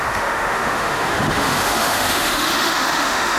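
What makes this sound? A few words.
traffic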